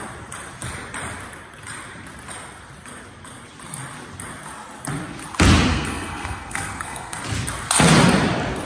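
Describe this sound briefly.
Table tennis rally: the celluloid-type ball clicking off bats and the table in quick succession.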